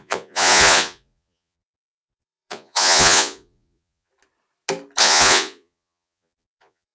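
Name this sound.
power driver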